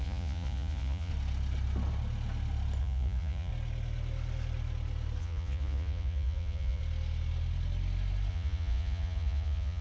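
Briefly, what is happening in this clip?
Off-road truck's engine running steadily at low revs while crawling over rocks, a continuous low drone with slight shifts in pitch.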